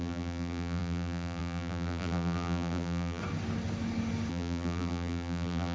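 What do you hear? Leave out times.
CAT 320C hydraulic excavator's diesel engine running steadily as the machine digs and swings, its pitch rising and falling with the hydraulic load.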